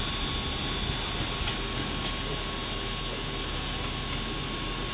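Steady rumble and hum of trains in a station, with a thin constant whine and a few faint ticks: a standing double-deck RER C electric train and a diesel railcar approaching in the distance.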